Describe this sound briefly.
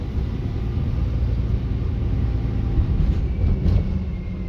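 Dennis Enviro 400 double-decker bus driving, its diesel engine and road rumble running continuously with the engine note slowly rising and falling. A few short knocks and rattles.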